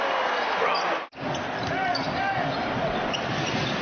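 Arena game sound of a basketball game: a ball bouncing on the hardwood court over the steady noise of the crowd. The sound drops out for an instant about a third of the way in.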